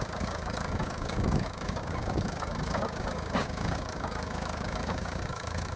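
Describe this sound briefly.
Four-cylinder engine of a 1955 Fordson County crawler tractor running steadily at low revs while the crawler is driven slowly.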